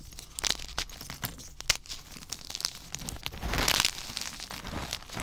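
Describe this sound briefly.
Blocks of gym chalk crushed and crumbled in the hands over a bin of loose chalk powder.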